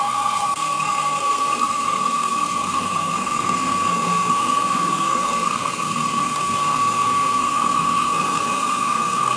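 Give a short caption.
Sawmill machinery running with a steady high whine.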